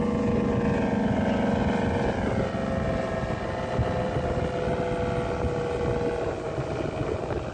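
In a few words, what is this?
siren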